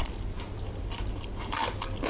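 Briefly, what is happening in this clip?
Close-miked eating sounds of fried instant noodles (Indomie goreng): slurping noodles, chewing and lip smacks, with a few louder slurps scattered through. A steady low hum runs underneath.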